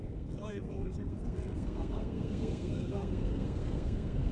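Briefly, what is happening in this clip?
Wind from the airflow of a paraglider in flight buffeting the camera microphone: a steady, loud low rumble, with faint voices under it.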